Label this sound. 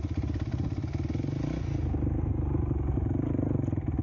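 dirt bike engine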